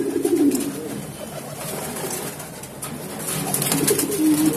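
Domestic pigeons cooing: low, rolling coos near the start, again about three and a half seconds in, and once more at the end.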